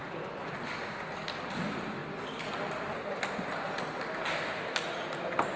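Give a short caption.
Table tennis rallies: the light, sharp clicks of celluloid balls struck by rubber paddles and bouncing on the tables, coming at an irregular pace, over voices talking in the background.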